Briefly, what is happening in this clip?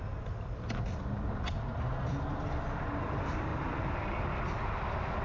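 Wind rushing over the microphone of a moving rider.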